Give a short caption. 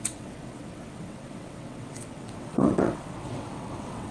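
Scissors cutting ribbon.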